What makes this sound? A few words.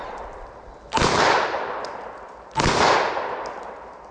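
pistol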